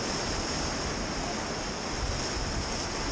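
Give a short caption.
Whitewater rapids rushing around an inflatable river raft as it runs through them: a steady, dense roar of water.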